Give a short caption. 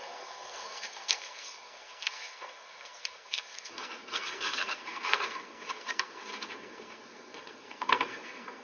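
Bench handling noises from hands building a foam-board model plane: scattered light clicks and taps.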